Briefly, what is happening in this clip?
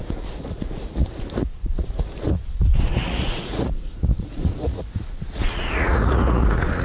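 Fingertips tapping and rubbing the fur-covered ears of a homemade binaural microphone.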